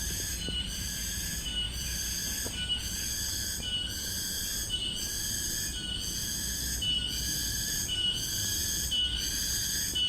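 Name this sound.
insect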